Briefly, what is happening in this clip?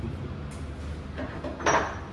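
Light clicks and handling noises over a steady low room hum.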